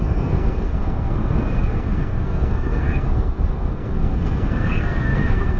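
Motorcycle cruising at highway speed, with a steady rush of wind over the microphone mixed with engine and road rumble.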